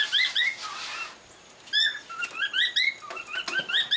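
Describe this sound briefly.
Several domestic canaries singing in a cage: continuous fast strings of short, rising chirping notes overlapping one another, with a few short clicks among them.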